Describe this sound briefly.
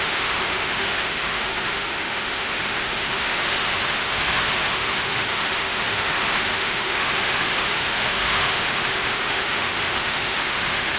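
Onboard-camera audio from an FPV Raptor model plane in flight: a loud, even rush of airflow over the plane and microphone, with a steady hum from the plane's electric motor.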